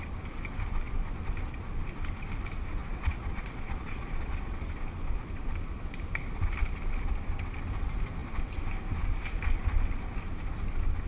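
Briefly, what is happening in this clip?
Mountain bike riding fast down a dirt trail, heard through an action camera: a steady low wind rumble on the microphone.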